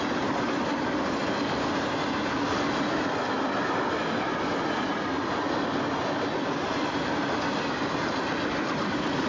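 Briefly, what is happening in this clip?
CSX freight train of empty coal hopper cars passing close at speed: a steady rumble and rattle of wheels over the rails, with a steady low drone underneath.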